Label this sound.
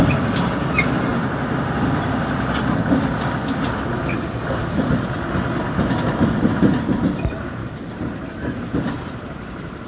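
truck engine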